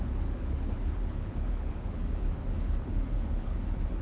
Tunnel University of Kansas, Lawrence, Kansas, USA - KU Tunnel
Recording within pedestrian tunnel at University of Kansas. Sounds of machinery just outside entrance and leaves being swept by wind.